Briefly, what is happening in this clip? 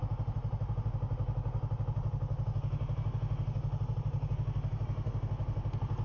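A short vehicle horn toot.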